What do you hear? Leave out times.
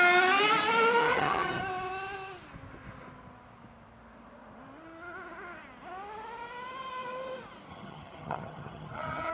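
Traxxas T-Maxx 2.5R nitro RC truck's small two-stroke glow engine revving up and down in repeated bursts of throttle, settling to a steady idle in between.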